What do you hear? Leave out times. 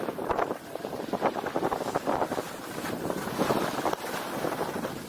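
Skis sliding and scraping over packed, groomed snow on a downhill run, with wind rushing over the camera microphone; the rush swells and eases as the turns go.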